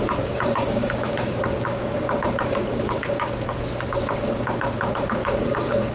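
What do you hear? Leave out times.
Japanese pygmy woodpecker pecking at tree bark.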